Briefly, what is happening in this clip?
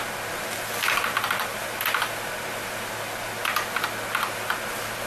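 Typing on a computer keyboard: quick runs of keystrokes in several short bursts, with pauses between them.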